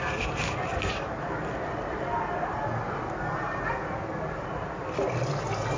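Hot mutton broth bubbling steadily in an open aluminium pressure cooker. Near the end, soaked rice is tipped in with a wet, slushy pour.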